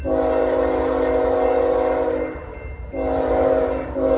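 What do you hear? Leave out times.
Railroad crossing bells ringing with an even, steady beat while the approaching lead locomotive, a BNSF GE ES44C4, blows its horn for the crossing.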